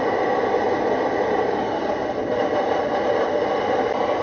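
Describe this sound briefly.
MSR DragonFly pressurised liquid-fuel stove burning steadily at full flame under a pot, a loud even rushing noise.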